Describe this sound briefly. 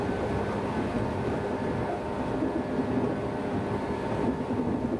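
Running sound inside a JR East 113 series electric multiple unit motor car at a steady speed. A steady whine from the MT54 traction motors and gears sits over the rumble of the wheels on the rails. A flat spot worn on one of the car's wheels adds its knock to the running noise.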